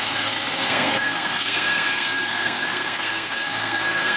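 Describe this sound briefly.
ART 143 long-belt flat-surface sanding machine running, its abrasive belt grinding a welded steel tube frame pressed down by a hand-lever pad, with a steady high whine over the grinding noise.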